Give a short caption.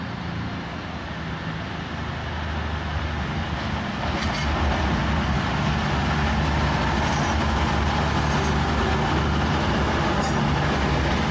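CrossCountry Voyager diesel-electric multiple unit pulling away and passing close, its underfloor diesel engines running under power and growing louder as it nears.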